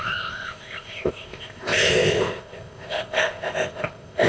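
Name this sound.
laughter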